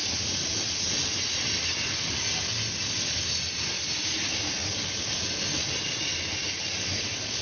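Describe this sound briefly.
Freight cars rolling past on a curve, their steel wheels squealing against the rail over the steady rumble of the train.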